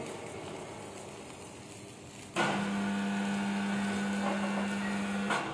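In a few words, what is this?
hammer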